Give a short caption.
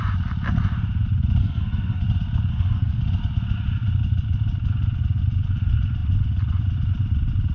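Dirt bike engines running.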